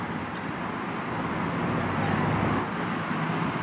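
Road traffic noise from a busy city street: a steady rush of passing vehicles that swells a little around the middle and eases off again.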